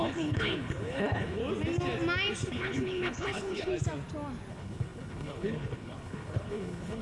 Berlin Gropiusstadt, sports area, youngsters playing soccer, Sunday afternoon, Equinox
(SD702, Audio Technica BP4025)